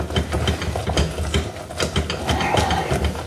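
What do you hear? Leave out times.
A wooden spatula stirs almonds and hazelnuts through hot sugar syrup in a stainless steel saucepan, giving a rapid, irregular clatter and scrape of nuts against the pan. The syrup has been cooked to soft-ball stage and is being worked off the heat so the sugar crystallizes into a sandy coating.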